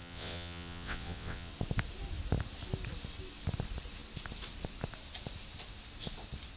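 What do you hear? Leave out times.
Holstein calves shifting and feeding in wooden barn pens: irregular knocks and clicks of hooves, wood and hay, over a steady high-pitched hiss.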